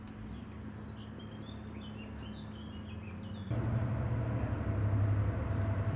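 Small birds chirping and singing over a low, steady hum. About two-thirds of the way through the sound jumps suddenly to a louder, steady diesel locomotive engine running: a Class 55 Deltic's Napier Deltic two-stroke diesel engines.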